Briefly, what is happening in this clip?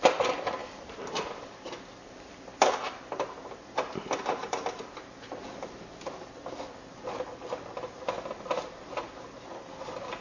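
Hard plastic RC truck body and cabin parts clicking and knocking as they are handled and pressed together.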